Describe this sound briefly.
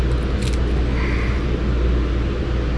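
Steady low background hum.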